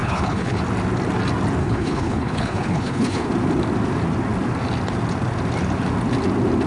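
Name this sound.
ambient noise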